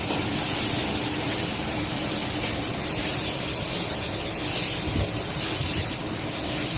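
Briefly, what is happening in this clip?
Gas wok burners running at full flame with a steady roar, mixed with food sizzling in the woks. A few sharp clicks of a metal spatula striking the wok stand out over it.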